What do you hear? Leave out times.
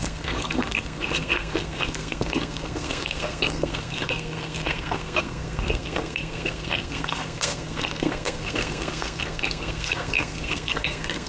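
Close-miked chewing and biting of roast pork knuckle, a steady run of wet, sticky mouth sounds.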